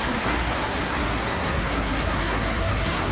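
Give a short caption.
Steady rush of a fast-flowing stream and waterfall.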